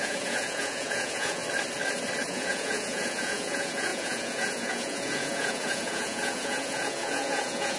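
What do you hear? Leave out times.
Band saw running and cutting through a thick wooden slab as it is fed along a curved line: a steady, even sawing noise.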